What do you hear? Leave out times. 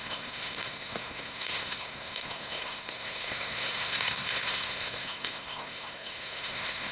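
Sheep grazing at close range, tearing at and chewing dry grass and straw stubble.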